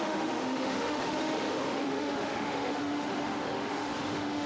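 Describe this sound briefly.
A pack of dirt-track modified race cars running around the oval, their engines making a loud, steady, overlapping drone.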